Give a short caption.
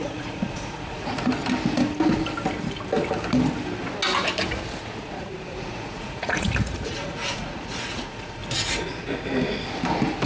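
Water running and splashing in a stainless-steel sink as disassembled beer faucet parts are rinsed, with scattered clinks and knocks of metal parts against the sink.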